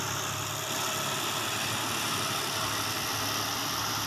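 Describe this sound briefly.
Fiat 480 tractor's diesel engine running under way.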